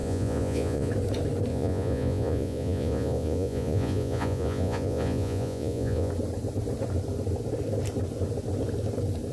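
Oiled roti flatbread frying in a hot pan on its second side: a steady low sizzle of hot oil with scattered faint crackles.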